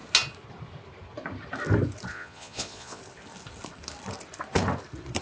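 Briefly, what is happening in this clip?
Metal tongs and skewers clinking and tapping on a charcoal grill grate, in scattered light clicks.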